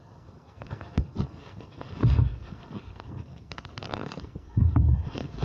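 Rustling and scattered clicks and knocks close to the microphone, in a few short bursts: clothing and phone handling noise as hiders shift about.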